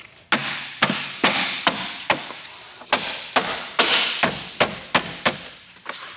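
Jeep Wrangler JL's plastic inner tailgate trim panel being smacked onto the tailgate by hand, seating its push clips: about a dozen sharp smacks over some five seconds.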